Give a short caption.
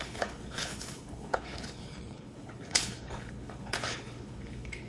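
Clear plastic blister packaging crinkling and snapping as it is handled and opened.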